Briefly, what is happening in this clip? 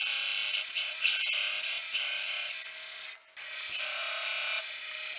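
Belt grinder running with a small brass part pressed against its abrasive belt.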